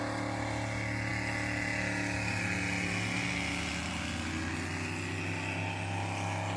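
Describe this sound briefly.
A racing boat's engine running hard at speed.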